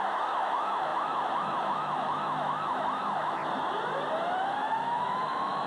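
Arena goal siren signalling a home goal, yelping in quick rising-and-falling whoops about three a second, then switching about three and a half seconds in to a slow rising wail. A cheering crowd is heard underneath.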